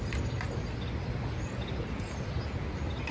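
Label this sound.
chainsaw handling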